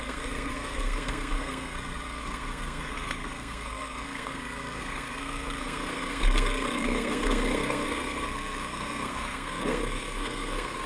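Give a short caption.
Dirt bike engine running at low trail speed.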